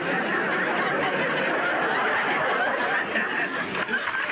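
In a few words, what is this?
audience laughter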